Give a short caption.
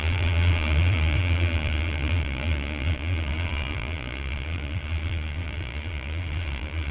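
Onboard sound of a motorcycle riding at speed: wind rushing over the microphone over a steady low drone from the engine.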